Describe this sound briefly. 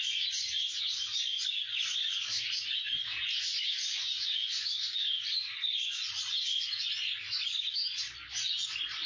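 A flock of budgerigars chattering and chirping without a break, a dense busy warble of many birds at once.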